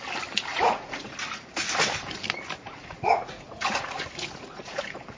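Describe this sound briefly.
Soapy bathwater splashing and sloshing in a plastic tub as a capuchin monkey is scrubbed by hand.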